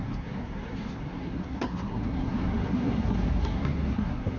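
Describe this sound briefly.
A motor vehicle going past.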